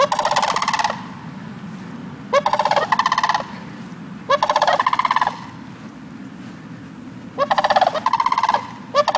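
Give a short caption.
Sandhill cranes calling.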